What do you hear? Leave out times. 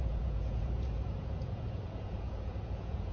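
Steady low drone of a truck's engine and tyres heard inside the cab while cruising on a motorway.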